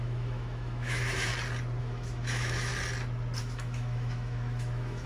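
Two brief rustles, as of bedding or fabric being moved, about a second and two seconds in, with a few faint clicks, over a steady low hum.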